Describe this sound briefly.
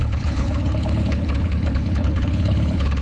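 McCormick-Deering Super M tractor's four-cylinder gasoline engine running steadily with a rapid, even firing beat as it pulls a heavy towed pickup truck.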